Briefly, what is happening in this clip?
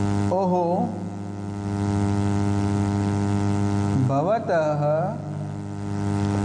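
A loud, steady electrical hum made of a low buzz with a stack of even overtones runs under everything.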